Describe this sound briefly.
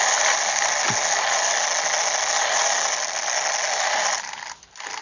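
Bicycle chain being cranked through a brush-type chain cleaner's degreaser bath, the rotating brushes scrubbing the links and plates.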